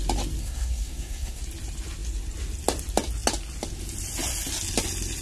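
Chopped onion, tomato and green chilies sizzling as they are stir-fried in a metal wok, a metal spatula scraping the pan and knocking against it, with three quick knocks about three seconds in. The sizzle grows louder near the end.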